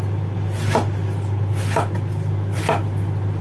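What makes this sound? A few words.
kitchen knife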